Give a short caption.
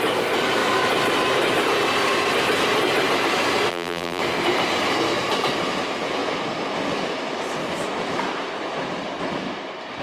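Semboku Rapid Railway 5000 series electric train accelerating away from a station and passing close by: its VVVF inverter whine climbs in pitch in several tones at once, with the wheels clicking over rail joints. The sound fades as the last cars go by.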